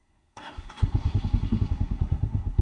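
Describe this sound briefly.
Royal Enfield Meteor 350's single-cylinder engine idling and revved in short throttle blips through its stock exhaust muffler.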